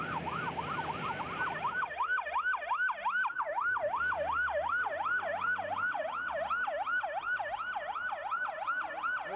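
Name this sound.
ambulance siren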